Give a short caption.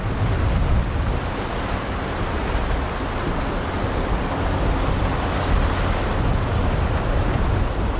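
Boat engines running in an ocean inlet over waves and surf, with heavy wind buffeting the microphone throughout.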